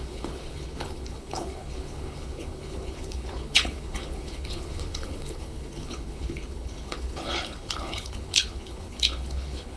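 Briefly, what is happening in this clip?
Close-miked chewing and biting of devilled chicken sausage pieces.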